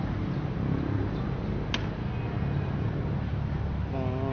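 Steady low rumble of road traffic, with one sharp click about two seconds in as a plastic bottle-cap draughts piece is set down on the board. Near the end a steady pitched tone with several overtones begins.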